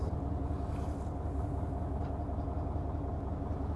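A fishing boat's engine idling with a steady, even low hum.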